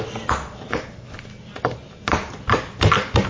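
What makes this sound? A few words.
slime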